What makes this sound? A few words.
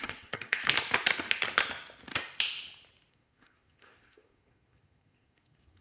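plastic packaging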